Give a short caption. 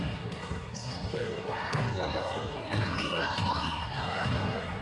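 Basketballs bouncing on a hardwood gym floor, repeated thuds at an uneven pace, under the voices of players and spectators, all echoing in a large gym.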